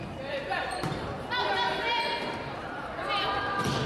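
Volleyball rally in a gym: sharp smacks of hands on the ball, one about a second in and another near the end, with players' high-pitched shouts and calls between them.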